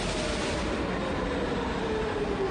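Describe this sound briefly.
R46 subway train slowing.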